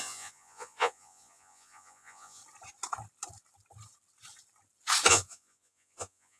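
A metal pot lid lifted off with a clatter, then a flat metal spatula knocking and scraping against a metal pot as boiled chicken is lifted out of its cooking water, with a louder clatter near the end.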